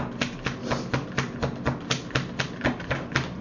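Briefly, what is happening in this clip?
A deck of tarot cards shuffled in the hands.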